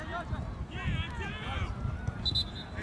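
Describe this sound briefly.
Indistinct voices of players and spectators calling out on a soccer field, several overlapping, none clear enough to make out words, over a low rumble.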